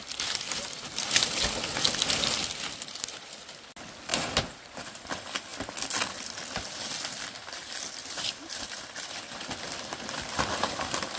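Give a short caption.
Large fan-shaped palm leaves rustling and crackling as they are handled and laid over a bamboo roof frame.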